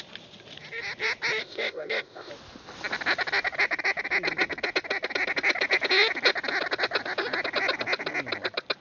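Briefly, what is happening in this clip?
Waterfowl calling: quacks and honks repeated rapidly in long runs, in several bursts with brief pauses between them.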